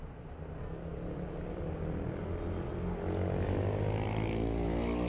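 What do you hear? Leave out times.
A motor vehicle's engine accelerating close by.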